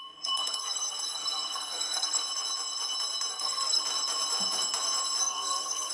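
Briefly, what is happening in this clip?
Small brass hand bell rung by hand.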